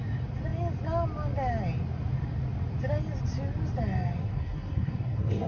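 A woman's voice talking in short stretches over a steady low rumble inside a car.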